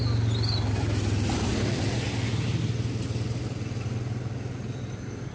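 A motor vehicle's engine running with tyre and road noise, loudest in the first couple of seconds and then fading away.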